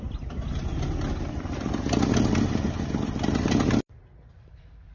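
A 1966 Ford F100's engine running just after being revived from about twenty years of sitting. It swells louder a couple of seconds in, then cuts off suddenly about four seconds in, leaving faint light clicks.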